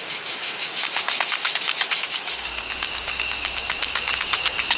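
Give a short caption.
Countryside nature sound.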